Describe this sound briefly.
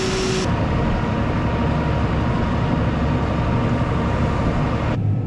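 Case IH tractor engine running steadily under way in a corn field, with a combine harvesting close ahead.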